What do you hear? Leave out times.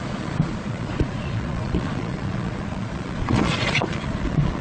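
Water rushing and churning between rocks, a steady hiss, with scattered sharp knocks and clicks on top.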